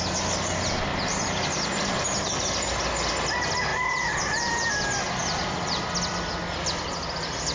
AVes y Gallos cerca del lugar de hospedaje.
Casanare, Colombia, June 2013